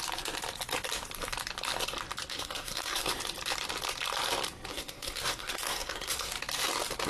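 Foil-lined trading card pack wrapper crinkling and tearing as it is pulled open by hand, an irregular run of crackles.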